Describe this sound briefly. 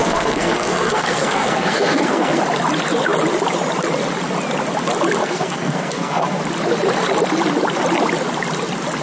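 A spate river running high after heavy rain, its water rushing and gurgling around the legs of a wading angler, steady with small swells in level now and then.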